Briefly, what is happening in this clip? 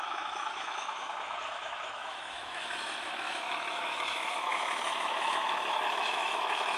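Model railway train running: the Roco ČD class 751 model locomotive's sound decoder playing a diesel engine sound through its small speaker, mixed with the rattle of the model train's wheels on the track.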